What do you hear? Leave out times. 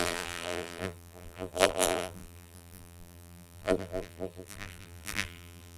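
Impact wrench rattling in several short bursts as it breaks loose the 21 mm bolts of the transmission mount bracket.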